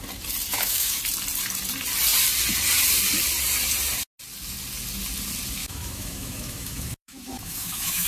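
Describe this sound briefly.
Hot oil sizzling in a clay pot as chopped onions fry.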